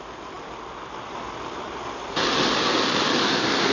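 Water from a garden hose spraying steadily onto thin nylon tent fabric, a continuous hiss. About two seconds in it turns abruptly louder and fuller, heard from inside the tent under the sprayed flysheet.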